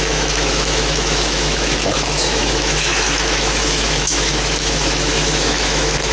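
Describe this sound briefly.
Wild mallard pieces in a mayonnaise and tomato-paste sauce sizzling and bubbling steadily in a frying pan over a high gas flame, the sauce boiling down.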